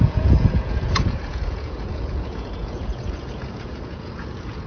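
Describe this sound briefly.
Wind buffeting the microphone during a bicycle ride along a paved road, over steady road noise.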